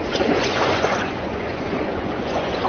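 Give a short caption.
River current flowing steadily past, a constant rushing noise.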